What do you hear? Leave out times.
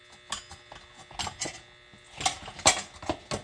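Hand-cranked rotary food mill being turned over a metal bowl: the blade scrapes and clicks against the perforated disc in irregular strokes as tomatoes are pressed through.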